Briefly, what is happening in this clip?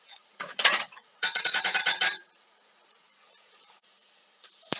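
Electric arc welding on a steel frame: three bursts of steady crackling.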